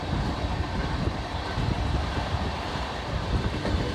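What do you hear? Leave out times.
Durgiana Express passenger train running at speed, heard from aboard a coach: a steady, loud rumble and rattle of wheels on the track.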